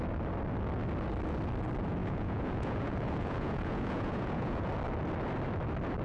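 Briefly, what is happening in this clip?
Loud wind rush and buffeting on the microphone of a camera on a moving motorcycle, with the motorcycle's engine running underneath.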